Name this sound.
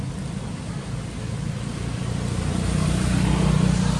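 vehicle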